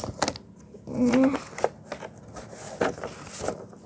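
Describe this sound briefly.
Sheets of paper being handled and rustled.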